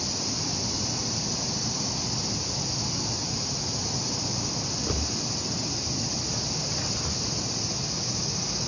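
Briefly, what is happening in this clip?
A steady, high-pitched insect chorus over a low outdoor background rumble.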